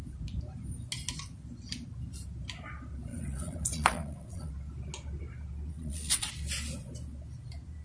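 Handling noise: scattered clicks and taps of a solar panel's cable and a plastic solar floodlight being moved about by hand, over a steady low rumble.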